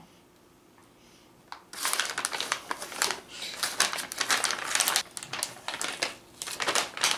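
Clear plastic beef jerky bag crinkling in rapid, irregular bursts as hands dig into it and pass it across, starting about two seconds in.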